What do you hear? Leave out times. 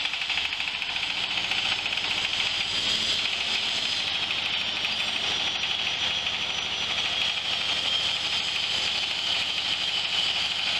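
Single-cylinder diesel engine driving a stainless-steel hammer mill.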